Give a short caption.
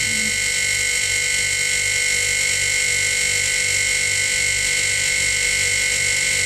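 Old refrigerator running: a steady low hum with a high, even buzzing tone over it.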